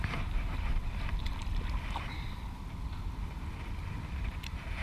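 Wind buffeting the camera microphone: a steady low rumble, with a few faint clicks.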